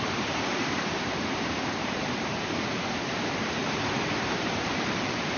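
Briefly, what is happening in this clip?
River in flood rushing over rapids: a steady, dense rush of churning brown floodwater breaking in standing waves, with no let-up.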